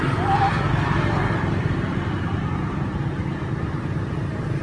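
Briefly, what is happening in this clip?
An engine running steadily as a low, even hum.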